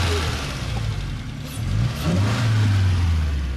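Naturally aspirated Subaru Impreza's flat-four engine, fitted with a home-built 2.25-inch exhaust with a resonator and MagnaFlow muffler, being revved. It is held high for about a second, drops back, then is revved again about one and a half seconds in and held before settling toward idle.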